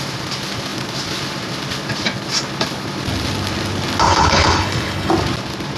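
Fried rice sizzling in a wok while a plastic spatula stirs and tosses it, with light scrapes and taps against the pan. About four and a half seconds in comes a brief, louder clatter of utensil knocks, the loudest sound here, followed by a couple of softer knocks.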